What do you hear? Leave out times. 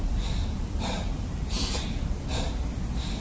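A man breathing hard through the mouth, out of breath from high-intensity kettlebell and burpee work.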